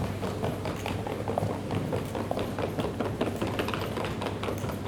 London Luton Airport, Airport Way, Luton - Luton Airport departure lounge
Waiting in the departure lounge at Luton Airport, sitting next to an authorised personnel only door, and in front of a hall leading to some of the departure gates.
You hear the rising and fading sounds of footsteps and ticking of luggage wheels across the floor tiles, staff and travellers talking briefly, and the hum of a fridge in the dining area opposite the seats.
Recorded on zoom H4n internal mics.
Luton, UK, 11 March 2015, 15:10